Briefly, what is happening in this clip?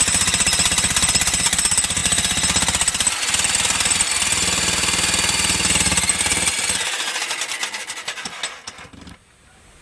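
Handheld demolition hammer (jackhammer) chiselling into concrete and stone, running in long hammering bursts.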